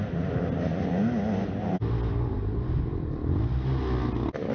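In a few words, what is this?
ATV engine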